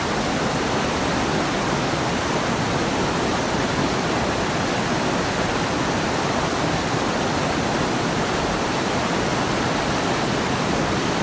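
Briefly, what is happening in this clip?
Whitewater rushing steadily down a steep, boulder-choked creek cascade.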